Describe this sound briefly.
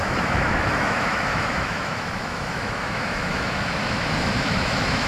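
Rough sea surf breaking and washing up a pebble beach.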